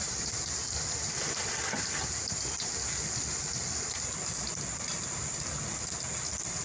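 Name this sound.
frying food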